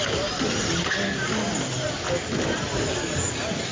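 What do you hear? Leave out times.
Traxxas Slash RC short-course trucks running on an indoor track, with several sharp knocks as trucks hit the boards or each other, under voices in the hall.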